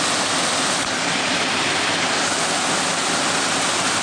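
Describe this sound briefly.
Water rushing steadily down a sloping bare rock slab at a waterfall: a loud, even hiss of fast, shallow water sheeting over the rock.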